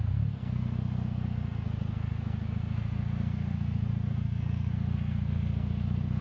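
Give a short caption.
Car engine running steadily at low revs, a low hum.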